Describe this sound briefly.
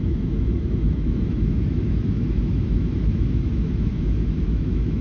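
Steady cabin rumble inside a Southwest Airlines Boeing 737 descending on approach to land: engine and airflow noise heard through the fuselage, deep and even, with no change in level.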